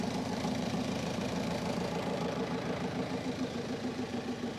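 An engine running steadily and loudly in a fishing boat's engine room, an even, rapid chugging with no change in speed.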